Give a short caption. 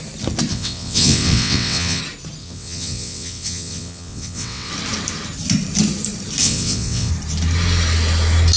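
Plastic clicks and light rattling of a Toyota RAV4 wiper blade and its clip being handled on the wiper arm, a handful of sharp clicks spread apart.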